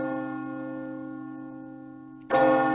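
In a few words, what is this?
bell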